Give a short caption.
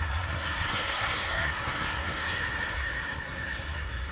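Twin turbofan engines of a DHL cargo jet running at high power on the runway.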